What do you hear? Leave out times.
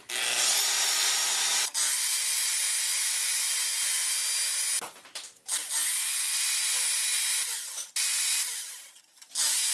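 Milwaukee portable bandsaw cutting a small round metal plate, in several short stretches with hard breaks between them and a steady motor tone under the cutting.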